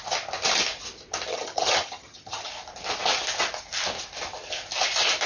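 Gift wrapping paper crinkling and tearing as a small present is unwrapped by hand, in a run of irregular rustles and rips that grow louder near the end.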